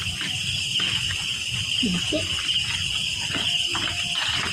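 Night insects, crickets, trilling steadily, with scattered footsteps and rustling through vegetation.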